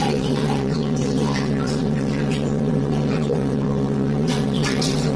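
Aquarium filter pump humming steadily, with faint short clicks and chirps scattered over it.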